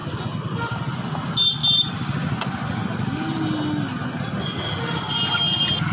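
Motorcycle engine running at road speed, heard from the pillion seat, with wind rushing past the phone. A short high beep about one and a half seconds in, and another one around four and a half to five and a half seconds in.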